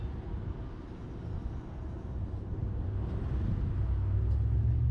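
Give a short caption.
Lift Hero CPD30 80V lithium-ion electric forklift driving.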